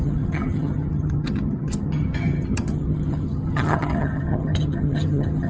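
A few light metallic clicks and clinks of bike parts being handled during headset and stem refitting, with a louder knock about four seconds in, over a steady low background hum.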